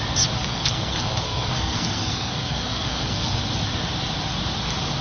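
Steady high-pitched drone of insects in the grass, with a low rumble underneath and a few faint clicks in the first second or so.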